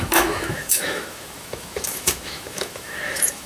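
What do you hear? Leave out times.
Hands working at a tight-fitting camera box to pull it open: scattered sharp clicks and taps with soft rustling and scraping of the packaging.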